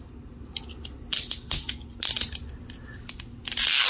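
Fingernails clicking and crinkling on the plastic-coated wrapper of an LOL Surprise ball, then, near the end, the zipper strip peeled off the wrapper in one ripping pull lasting under a second: a nice satisfying peel.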